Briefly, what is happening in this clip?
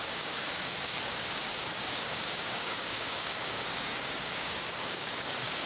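Heavy rain pouring down onto a tiled courtyard and plants: a loud, steady hiss that never lets up.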